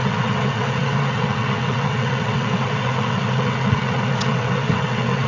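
Electric kettle heating water: a steady rushing hiss over a low hum, with a few faint clicks near the end.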